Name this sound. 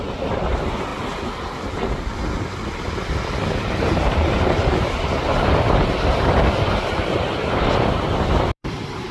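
wind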